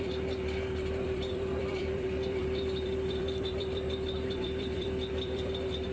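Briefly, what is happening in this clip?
Fishing cutter's diesel engine running steadily under way, a constant drone with a strong hum.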